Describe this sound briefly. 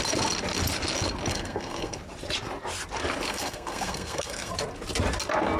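Two dogs play-fighting: a Cane Corso mouthing a German Shepherd, with low growls and grumbles, snuffling and mouth noises. Irregular clicks and jingles from the metal chain and collar hardware run through it.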